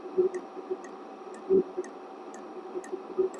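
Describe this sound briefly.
Diesel heater running.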